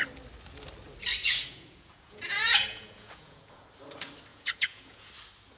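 Small parrots giving short squawks at a water fountain, squabbling over it. The loudest and longest squawk comes about two and a half seconds in, and there are shorter calls before and after it.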